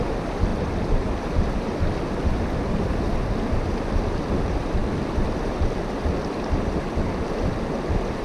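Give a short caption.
Shallow mountain stream rushing over rocks in a steady rush of water, with an uneven low flutter underneath.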